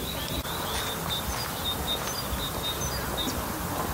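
A small bird singing a quick run of short, high chirps for about three seconds, over faint outdoor background noise.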